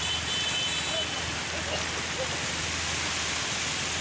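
Steady, loud hiss of heavy rain and rushing floodwater on a flooded street, with faint voices in the background.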